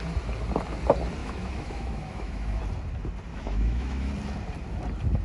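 Jeep Wrangler Unlimited engine running low and steady as the Jeep crawls slowly up a sandstone ledge, with wind buffeting the microphone. Two short sharp sounds come about a second in.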